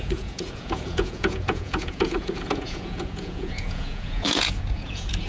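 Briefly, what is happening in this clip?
Screws being turned out by hand with a screwdriver from a Singer sewing machine's plastic casing: scattered small clicks and metallic taps, in short clusters.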